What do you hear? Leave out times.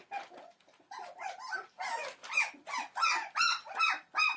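Three-week-old Entlebucher Mountain Dog puppies whining and yelping, many short high calls overlapping one another.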